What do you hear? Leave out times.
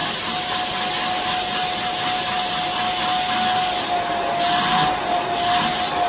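Vacuum cleaner running steadily, its hose held against a cat's fur: a steady rushing noise with a constant whine.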